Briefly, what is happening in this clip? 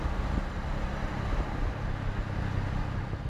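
Bajaj Avenger 220's single-cylinder engine running under the rider.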